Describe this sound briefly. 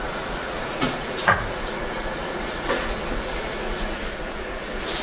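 Water running steadily from a tap into a bathroom sink as someone washes at it, with a few short knocks and splashes.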